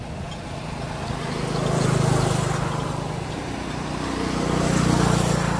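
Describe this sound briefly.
Motor vehicles passing by, one after another: three engine sounds swell up and fade away.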